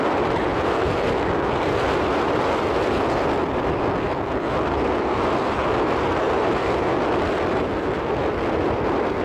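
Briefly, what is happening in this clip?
Steady rushing noise of wind buffeting the microphone outdoors, with no distinct events.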